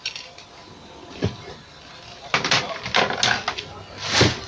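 A replacement CRT TV circuit board and its wiring being handled and set down on a workbench: a single knock, then a cluster of clattering knocks about two and a half to three and a half seconds in, and a brief scraping rustle near the end.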